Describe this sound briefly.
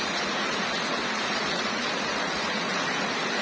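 Heavy rain pouring onto a waterlogged street, an even hiss that holds steady without a let-up.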